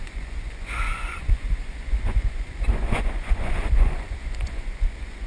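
Low, steady rumble of wind and handling on a body-worn action camera's microphone, with a few faint rustles and ticks.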